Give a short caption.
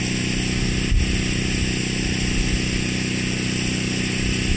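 A motor running steadily, a constant drone.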